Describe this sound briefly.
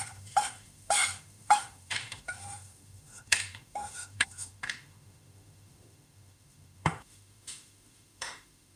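Chef's knife cutting garlic cloves on a bamboo cutting board.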